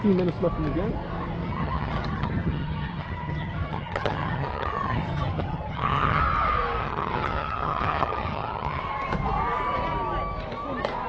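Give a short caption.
Voices of players and spectators around a softball field.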